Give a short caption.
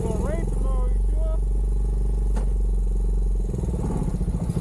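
ATV engine running while the quad is ridden along a street.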